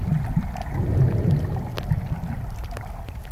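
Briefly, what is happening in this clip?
Muffled underwater sound picked up by a camera held under the sea surface: a steady low rumble of moving water with many scattered sharp clicks and crackles.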